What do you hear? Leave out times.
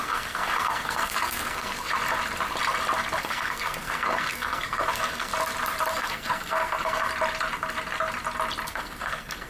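Chicken karaage deep-frying in oil at about 190°C, the final high-heat frying that crisps the coating: a dense, steady sizzle and crackle.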